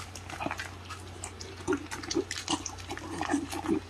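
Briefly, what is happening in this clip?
A dachshund chewing a piece of soft banana muffin: many quick, irregular wet smacks and mouth clicks as it bites and chews.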